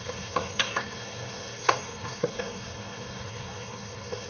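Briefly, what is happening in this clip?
Onions and garlic sizzling in hot oil in an aluminium pot while a spatula stirs them, knocking and scraping against the pot's metal sides at irregular moments.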